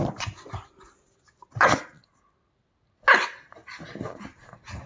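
Pomeranian rubbing and rolling on a fleece blanket, her fur rustling against the fabric, with two short, sharp sounds from the dog about two and three seconds in.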